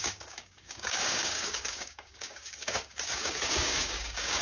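Plastic wrapping crinkling and rustling as plastic-bagged rolls of fabric are handled and shifted, with a few light clicks and knocks; the rustling picks up about half a second in.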